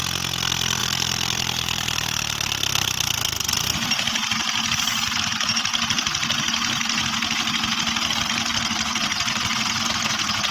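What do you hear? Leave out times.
Mahindra Arjun tractor's diesel engine working hard under load as it pulls a loaded trailer through deep sand.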